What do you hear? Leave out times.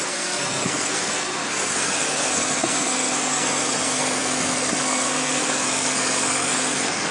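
Backhoe loader's diesel engine idling steadily.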